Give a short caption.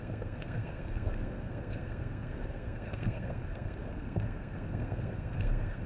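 Kayak paddling: the double-bladed paddle dipping and pulling through calm river water in steady alternating strokes, with drips and light splashes. A few sharp clicks come through.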